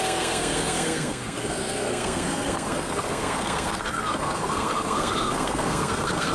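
Bajaj Pulsar RS200 motorcycle's single-cylinder engine running as the bike pulls away and rides on. Its note rises and falls with the throttle.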